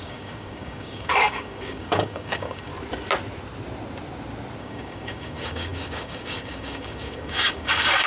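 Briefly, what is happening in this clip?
Pencil scratching lines onto thin plywood, with light clicks and scrapes of a steel rule, calipers and a small square being set down and slid on the sheet.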